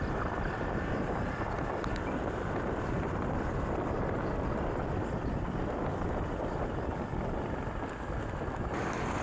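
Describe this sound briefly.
Wind rushing over the microphone and road rumble from a moving bicycle.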